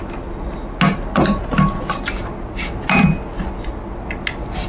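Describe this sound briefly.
A person eating rice by hand close to the microphone: irregular chewing and lip-smacking clicks, with fingers working the food on a plate.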